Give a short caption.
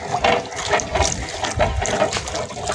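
Spiced chickpea broth in a large aluminium degh being stirred with a long metal ladle: liquid sloshing and splashing, with frequent short knocks and scrapes of the ladle against the pot.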